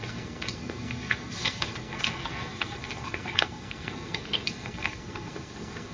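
Close-miked chewing of KFC fried chicken: irregular crunches and wet mouth clicks, the sharpest right at the start, over a low steady hum.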